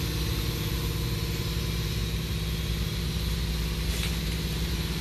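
Steady, unchanging low mechanical drone, like an engine idling or a machine running.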